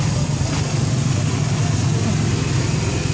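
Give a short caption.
Steady low engine hum of a motor vehicle running, with a constant wash of outdoor noise.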